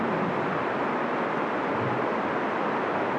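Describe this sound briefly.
Steady rushing of a mountain river flowing under a bridge: an even, unbroken hiss of water.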